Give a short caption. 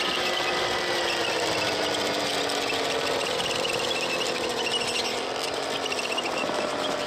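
Electric drive motors and gearing of a 3D-printed radio-controlled tracked snowblower (Spyker Kat) whining as its auger throws snow, the pitch wavering and dipping with load.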